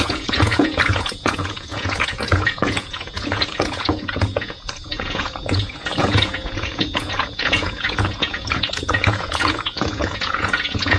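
Raw catfish pieces rubbed and stirred by hand in a wet container of salted water: a steady run of wet squelching and small splashing clicks.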